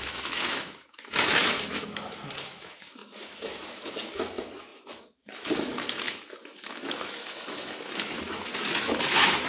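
Packaging crinkling and rustling in several bursts as books are pulled out of their wrapping, with short pauses about a second in and midway.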